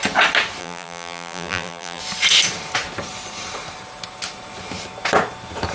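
Small clicks and brief scrapes of precision tools and tiny screws being handled while unscrewing parts inside a phone, with a sharp click about five seconds in.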